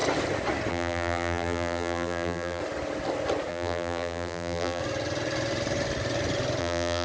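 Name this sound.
motorbike engine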